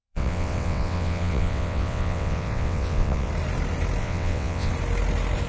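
Diesel tractor engines running steadily with a dense, low rumble.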